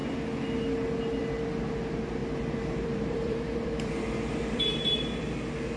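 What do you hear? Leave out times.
Cummins X15 15-litre inline-six diesel engine running on a test stand, idling steadily.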